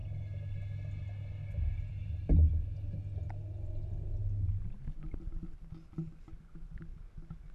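Steady low hum and water noise heard through a camera submerged in an aquaponics fish tank, with one knock about two and a half seconds in. The hum stops about five seconds in, giving way to scattered clicks and handling noise.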